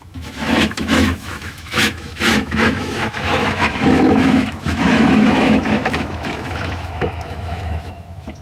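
Gloved hand rustling and scraping bedding against the wood of a chicken nest box, in irregular strokes with several louder scrapes.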